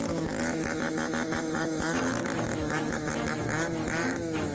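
Several 50cc two-stroke youth motocross bikes racing, their engines buzzing at high revs. The pitch rises and falls again and again as the riders work the throttle through the turns.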